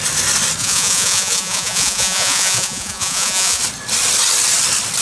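Plastic mailing envelope crinkling and rustling as it is opened and handled, in irregular bursts with the loudest stretch about four to four and a half seconds in.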